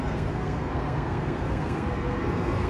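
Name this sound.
city ambience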